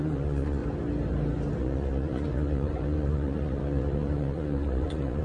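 A steady mechanical hum with a constant low drone, and over it a few faint crisp clicks of a cat crunching dry kibble.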